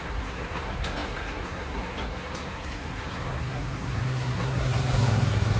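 Steady rain falling on a wet road and pavement, with a low engine hum that grows louder from about four seconds in.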